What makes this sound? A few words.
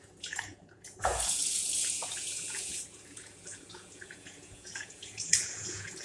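water tap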